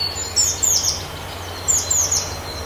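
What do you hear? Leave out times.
Wild birdsong.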